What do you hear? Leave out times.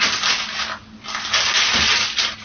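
Parchment-paper piping bag crinkling and rustling in irregular bursts as it is handled and filled.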